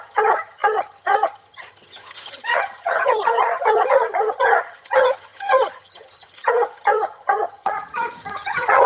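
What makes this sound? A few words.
dog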